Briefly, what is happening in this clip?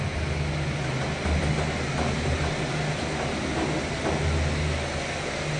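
Hydraulic elevator car travelling down: a steady hum and hiss of the ride at an even level.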